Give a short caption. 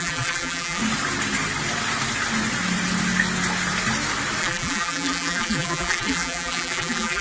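Water pouring from a pipe outlet into a koi pond: a steady splashing gush at one even level, with faint low tones coming and going underneath.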